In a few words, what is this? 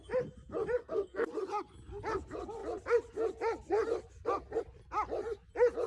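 dog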